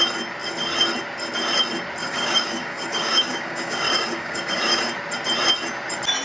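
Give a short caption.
Metal lathe cutting a cast-iron truck brake drum.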